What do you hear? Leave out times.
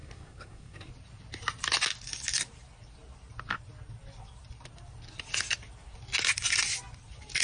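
Fresh celery stalks snapped and torn apart by hand: a long series of crisp snaps with the rip of stringy fibres, in irregular clusters.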